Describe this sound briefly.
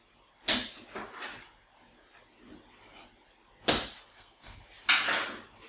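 Cardboard box being opened and handled by hand.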